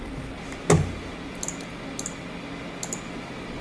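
A few faint computer mouse clicks over quiet room tone, with one louder click or knock about a second in.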